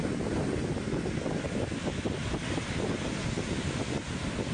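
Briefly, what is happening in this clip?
Ocean surf breaking.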